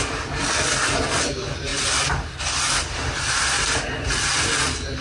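A hairbrush dragged through hair in repeated short strokes, about two to three a second, a faint rasping rub.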